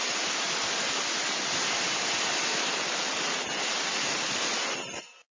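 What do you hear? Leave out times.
QEP bridge wet tile saw with a DeWalt diamond blade cutting through a large-format tile.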